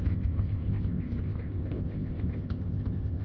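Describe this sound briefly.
A vehicle driving along a gravel road, heard from on board: a steady low engine and road rumble, with scattered brief ticks.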